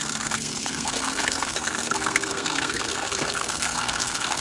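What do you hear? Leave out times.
Water pouring from a pipe into a basin of rocks, splashing steadily, with a hand swishing through the water to rinse the rocks.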